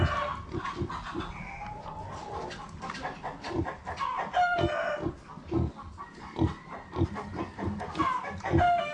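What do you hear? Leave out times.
Brown Duroc pigs grunting and nosing at a metal pen gate, with frequent knocks and rattles.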